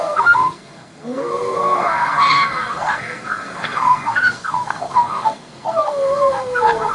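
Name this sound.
magpie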